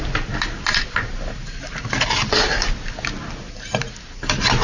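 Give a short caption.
A metal spoon stirs a thick wheat-and-bean soup in a metal pot, scraping against the pot with sharp clicks and knocks now and then.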